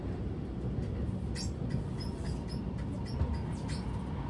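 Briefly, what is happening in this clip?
Cabin running noise of an SMRT R151 metro train under way: a steady low rumble of wheels on track.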